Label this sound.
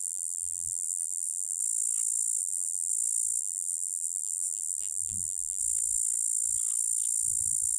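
cicada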